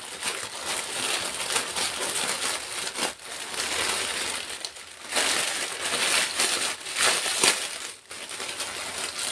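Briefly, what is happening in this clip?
Black plastic parcel bag crinkling and rustling as it is handled and opened.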